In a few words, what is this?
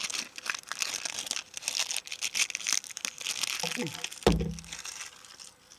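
plastic wrapper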